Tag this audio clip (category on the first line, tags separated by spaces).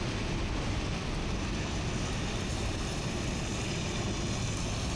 Sound effects > Vehicles
bus transportation vehicle